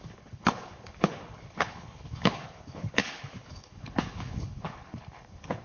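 Footsteps on dry dirt ground, a regular walking pace of about one and a half to two steps a second.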